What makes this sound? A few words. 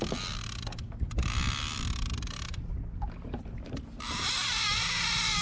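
fishing reel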